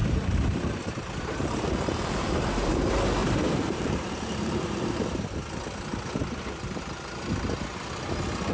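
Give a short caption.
Heavy diesel engine running with a steady low hum.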